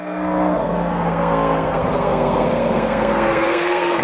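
Engine of the rebuilt BRM V16 Grand Prix car (Chassis 4), a supercharged 1.5-litre V16, running on track as the car drives by. The steady engine note fades in over the first second and dips briefly near the end.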